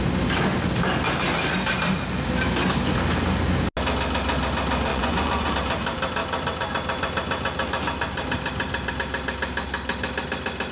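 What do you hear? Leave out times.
Komatsu hydraulic excavators' diesel engines running, with scattered knocks. After a cut late on.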